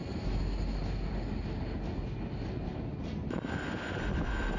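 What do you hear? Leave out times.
Rocket motor of a missile launching from a warship's vertical launch system.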